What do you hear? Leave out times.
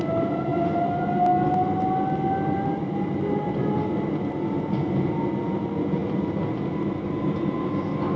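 Class 357 Electrostar electric train running along the line, heard from inside the carriage: a steady low rumble of wheels on rails.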